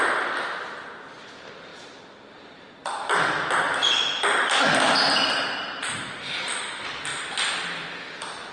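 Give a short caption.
Table tennis ball being hit back and forth, clicking off the paddles and bouncing on the table in several short rallies, with pauses between points. Each hit leaves a ringing echo from the hall.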